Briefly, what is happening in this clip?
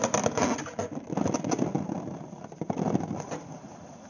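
Glossy slime being squished and worked by hand.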